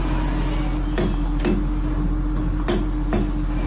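Hay elevator being hoisted on a rope and pulley: a steady low hum with sharp clicks in two pairs, each pair about half a second apart, as the rig takes the strain.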